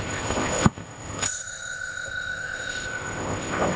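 Desk service bell on a counter struck once: a single bright ding that rings out and fades over about two seconds.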